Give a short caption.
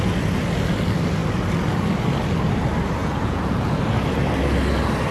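Steady traffic noise from a busy city road, cars, trucks and motorcycles passing with a continuous rumble.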